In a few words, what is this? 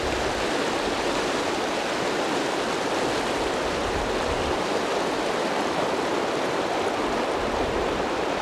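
river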